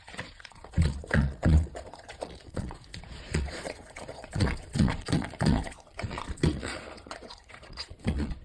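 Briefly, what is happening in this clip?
A dog eating a raw meal from a stainless steel bowl: irregular, clustered chewing and crunching bites.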